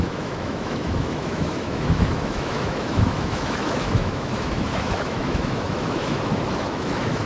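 Rough river water rushing and slapping against an inflatable raft in choppy waves, with a paddle splashing into the water and wind buffeting the microphone.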